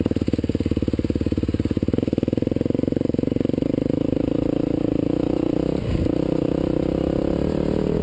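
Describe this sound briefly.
Husqvarna TE511 dirt bike's single-cylinder four-stroke engine running hard on a trail, heard from the rider's helmet.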